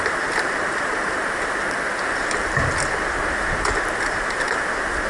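Steady hiss of microphone and room background noise, with a few faint computer keyboard clicks scattered through it as code is typed.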